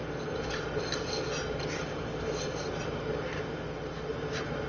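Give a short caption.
Buttered graham cracker crumbs poured from a glass bowl into a stainless steel ring mold on a plate, with a run of light clinks and taps of the glass against the metal ring.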